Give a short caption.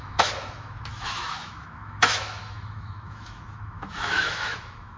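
Drywall taping knife wiping joint compound over paper tape on a drywall seam: repeated scraping strokes, with sharp clicks in between, over a steady low hum.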